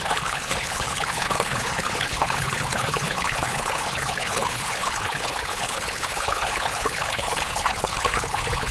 the city, the country & me: may 7, 2011